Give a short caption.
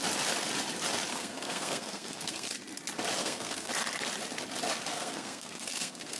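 Clear plastic wrappers of squishy toys crinkling in irregular bursts as the packets are picked up, shifted and set down.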